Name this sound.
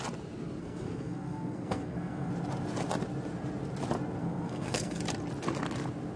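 plastic packaging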